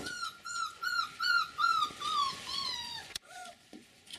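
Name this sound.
puppy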